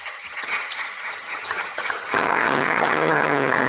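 Congregation applauding with voices mixed in, the clapping growing suddenly louder a little past halfway.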